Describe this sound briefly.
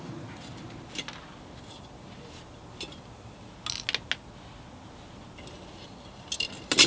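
Spoke nipples being loosened on a bicycle rim with a three-way spoke wrench: scattered small metallic clicks and clinks from the wrench, nipples and spokes.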